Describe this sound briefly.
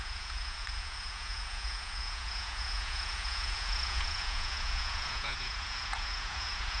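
Crickets chirping in a steady, high-pitched chorus, with a low rumble underneath.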